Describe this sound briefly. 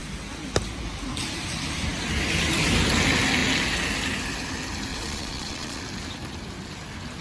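A small van driving past on a wet road.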